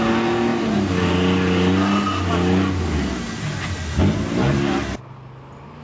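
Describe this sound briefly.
Off-road rock-racing buggy engine revving hard, its pitch jumping up and down in bursts.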